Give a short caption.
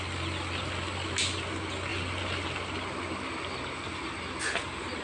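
Grain poured from a metal plate in front of an electric fan, streaming down in a steady hiss onto a plastic tarp as it is winnowed.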